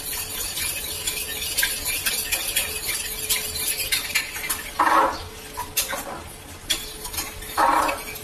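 A metal spoon stirring a foamy, soapy liquid in a glass bowl, with many small clinks of the spoon against the glass. There are two brief louder sounds, about four and a half and seven and a half seconds in.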